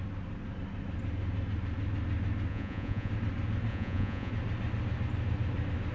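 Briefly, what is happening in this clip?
Freight train's diesel locomotives, a GE B23-7 and an EMD GP9, running as the train approaches.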